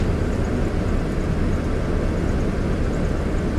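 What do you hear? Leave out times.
Scania K230IB coach's Scania DC9 230 hp diesel engine running, loud and steady, its low engine note changing pitch several times as the revs rise and fall.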